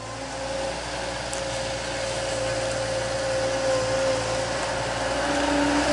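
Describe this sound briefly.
Tracked Bobcat skid-steer loader with a grapple bucket running and driving, a steady engine hum with a whine over it that grows louder as it approaches.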